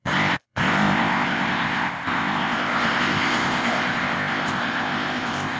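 Steady rush of surf on a rocky shore mixed with wind noise, broken by a brief gap just after the start.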